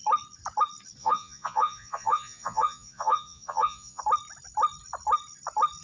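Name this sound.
waterhen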